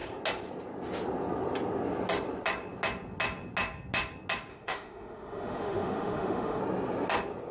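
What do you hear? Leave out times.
Hand hammer striking red-hot 80CrV2 knife steel on a 66 lb cast-steel anvil, drawing out the blade.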